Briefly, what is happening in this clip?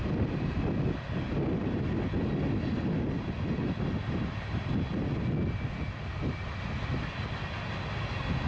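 Freight train cars rolling past steadily: a continuous rumble of steel wheels on the rails, swelling and easing as the cars go by.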